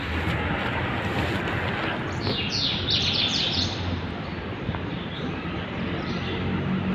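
A quick run of short, high bird chirps lasting about a second and a half, a few seconds in, over steady outdoor street noise.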